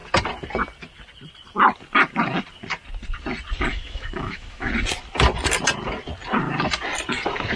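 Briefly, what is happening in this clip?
Blood-tracking dogs growling, with many sharp crackles and knocks throughout.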